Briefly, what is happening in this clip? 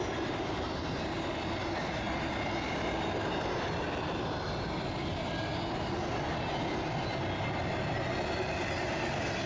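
Double-stack intermodal freight train passing close by at speed: the steady, loud noise of its well cars' steel wheels running over the rails.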